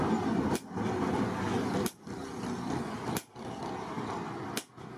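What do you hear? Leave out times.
Sledgehammer blows on hot steel at the anvil as a striker forges a knife blade.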